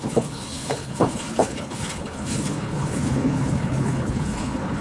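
A few light knocks of bare feet on wooden decking in the first couple of seconds, then a low steady rumble through the second half.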